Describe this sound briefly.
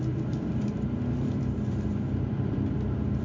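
Diesel engine of a JR Hokkaido KiHa 283 series tilting diesel railcar heard from inside the car, a steady low drone under power as the train pulls out through the station.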